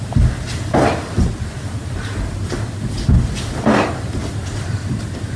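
Two sharp smacks of kicks landing on a hand-held striking pad, about three seconds apart, each with softer thuds of bare feet stepping on a wooden floor around it.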